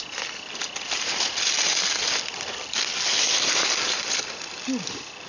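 Dry fallen leaves and twigs rustling and crackling in irregular bursts as the forest-floor leaf litter is disturbed.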